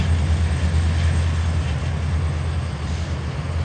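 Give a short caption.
CFR Class 65 GM diesel locomotive pulling away with a train of double-deck coaches: the engine's deep steady drone under the rumble of the wheels on the track. The sound slowly fades as the train draws away.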